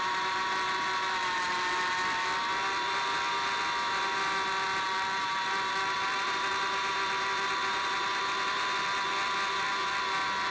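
Hubsan X4 mini quadcopter's four coreless motors and propellers whining steadily in a hover, the pitch wavering slightly as the motors adjust. Heard loud and close from the camera mounted on the drone.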